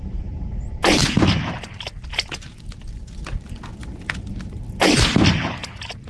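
Two shots from a Steyr Scout bolt-action rifle in .308 Winchester, about four seconds apart, each followed by a few short metallic clicks as the bolt is cycled.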